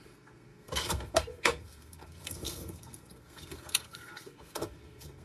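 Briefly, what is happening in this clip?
Dishwashing at a stainless steel kitchen sink. Scattered clinks and knocks of dishes come first.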